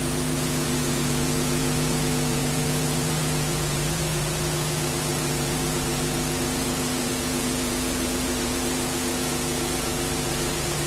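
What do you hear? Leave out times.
Steady electrical mains hum with hiss, a couple of its upper tones dropping out briefly now and then.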